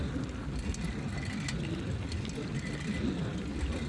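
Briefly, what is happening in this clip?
Busy city street traffic: a steady low rumble of passing vehicles, with scattered sharp clicks and knocks.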